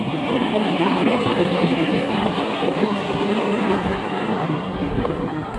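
Steady rushing noise of bikes rolling fast down a gravel trail, with tyres running over stones and wind on the microphone, and a few small clicks.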